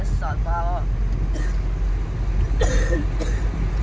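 Steady low rumble of a moving vehicle under brief snatches of talk, with a short cough-like burst about three seconds in.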